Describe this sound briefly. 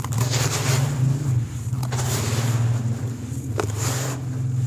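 Hands crumbling, stirring and dropping dry, lumpy soil in a plastic basin: rustling and pattering as the clods break and fall, with a few sharp clicks. A steady low hum runs underneath.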